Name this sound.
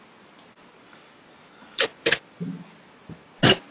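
clicks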